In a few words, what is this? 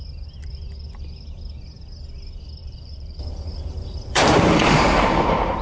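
rifle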